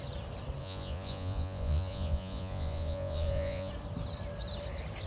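Many small birds chirping over outdoor ambience, with wind buffeting the microphone as a low rumble that swells about two seconds in. A faint steady hum sits underneath.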